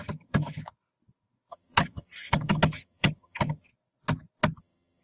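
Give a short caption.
Typing on a computer keyboard: quick runs of clicking keystrokes with short pauses between the runs.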